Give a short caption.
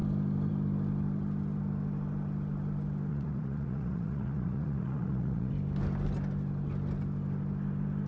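Engine of the vehicle being driven, holding a steady drone at constant speed over road noise.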